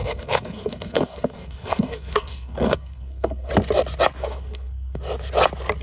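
Kitchen knife cutting and paring the knobbly rind off a young green jackfruit on a wooden chopping board: short scraping cuts with irregular sharp knocks of the blade on the board, about a dozen, the loudest a little over half a second in and near the middle.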